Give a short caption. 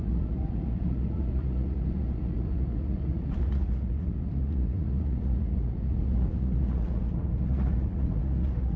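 Steady low rumble inside an Airbus A320-232 cabin in flight, from its IAE V2500 turbofan engines and the airflow over the fuselage.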